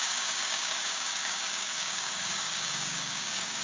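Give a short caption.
Washed amaranth leaves hitting hot oil in a kadhai, setting off a loud sizzle.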